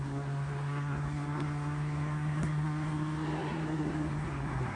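A distant motor's steady, pitched hum over a soft hiss. It swells through the middle and fades near the end, as something passes by.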